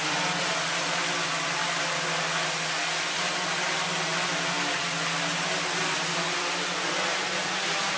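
Steady whir of a large multirotor drone's electric motors and propellers, an even rushing noise with a constant low hum under it.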